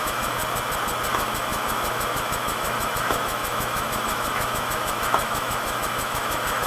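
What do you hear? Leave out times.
Steady low hiss of room tone and microphone noise, with a few faint, isolated clicks scattered through it.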